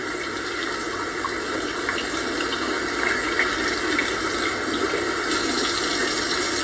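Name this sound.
water faucet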